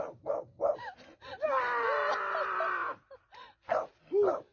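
A man's wordless yelling: a few short shouts, then one long drawn-out yell that slowly falls in pitch, then quick short cries about twice a second.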